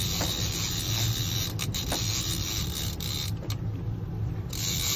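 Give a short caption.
Outboard boat engines running steadily at trolling speed, with wind and sea noise. Over it, the mechanism of a heavy trolling reel is heard as the line on a bent rod is wound in.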